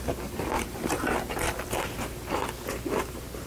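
Close-miked chewing of a mouthful of pumpkin-leaf ssam: quiet, irregular wet clicks and smacks of the mouth and teeth working the leaf wrap, rice and soybean paste.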